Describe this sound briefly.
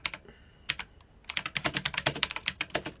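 Typing on a computer keyboard: runs of quick keystrokes.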